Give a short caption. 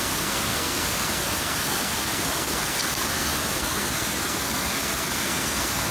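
Iguaçu Falls.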